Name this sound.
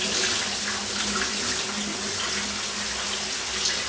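water tap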